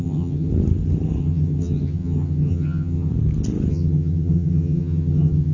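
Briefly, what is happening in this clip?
Cat purring.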